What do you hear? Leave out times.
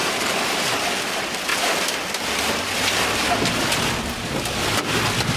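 Heavy rain and hailstones drumming on a vehicle's roof and windshield, heard from inside the cabin, with frequent sharp hits.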